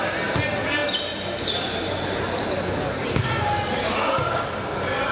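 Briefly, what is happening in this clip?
A basketball bouncing on a gym floor a few times during live play.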